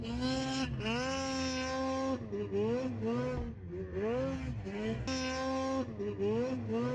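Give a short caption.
Two-stroke mountain snowmobile engine revving hard in deep powder.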